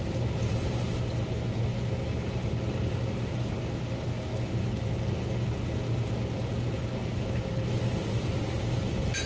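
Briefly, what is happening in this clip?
Vegetables sizzling steadily in a pan over a gas burner.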